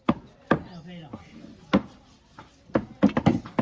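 Knife chopping raw pork on a chopping board. There are a few separate chops in the first two seconds, then a quick run of chops near the end.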